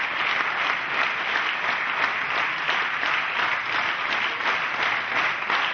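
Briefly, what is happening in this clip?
Concert hall audience applauding. Through most of it the clapping falls into a steady, even beat.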